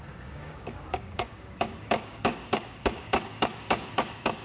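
Hammer driving a thin nail into a clamped wooden frame joint: a few light taps about half a second in, then steady sharp strikes about three a second.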